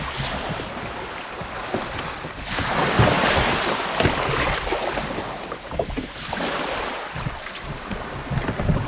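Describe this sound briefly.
Small waves washing in and out at the shore, with wind gusting on the microphone.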